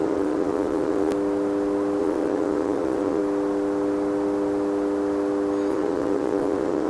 Ленинский пр-т., Москва, Россия - Near the transformer substation
Night. Quietly. Spring. Yard. You can hear the transformer substation humming.
16 May, 01:10